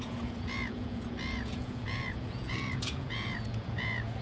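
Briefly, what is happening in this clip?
A bird calling over and over.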